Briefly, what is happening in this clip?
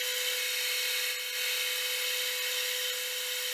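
Metal lathe running under cut while a cordless drill drives the compound-slide feed to turn a taper: a steady, multi-toned machine whine.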